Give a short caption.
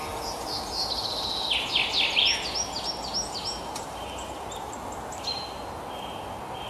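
A songbird singing.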